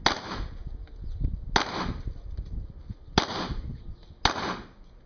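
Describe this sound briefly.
Handgun shots fired one at a time during a shooting-match course of fire.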